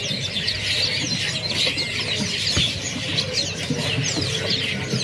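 Many caged songbirds chirping and twittering together, a dense chorus of quick, overlapping falling chirps.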